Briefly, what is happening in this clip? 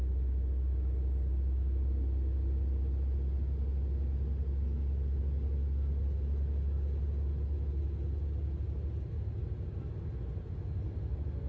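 Alstom Coradia LINT 41 diesel railcar's engines running while the train stands at the platform: a loud, steady deep drone with a faint high whine.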